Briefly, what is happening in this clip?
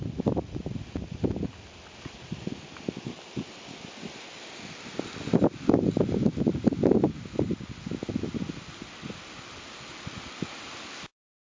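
Wind buffeting the camera microphone in irregular gusts, with a steadier hiss between them.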